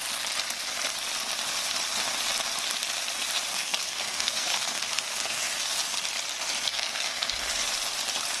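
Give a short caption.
Gyoza frying in oil in a nonstick frying pan: a steady crackling sizzle.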